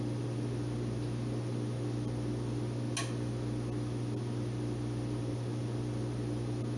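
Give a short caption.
Steady low electrical hum of a kitchen appliance, one unchanging pitch.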